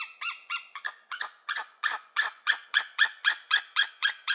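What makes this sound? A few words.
goat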